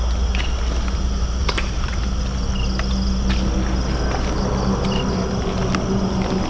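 Night insects chirring steadily in a continuous high-pitched drone, over a steady low rumble, with a few scattered light clicks.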